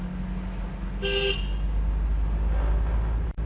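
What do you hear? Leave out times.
Car engine and road noise heard from inside the cabin at low speed, getting louder as the car picks up a little speed.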